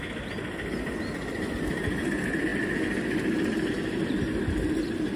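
Ride-on miniature steam train rolling past on its track, the wheels of the locomotive and passenger cars rumbling on the rails. It swells as the coaches go by and eases slightly near the end.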